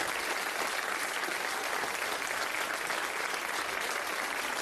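Studio audience applauding, a dense, steady clapping that holds at one level throughout.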